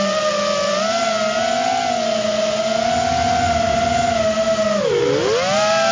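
Model aircraft motor and propeller running with a steady whine. Its pitch wavers with the throttle, drops sharply about four and a half seconds in, then climbs back up.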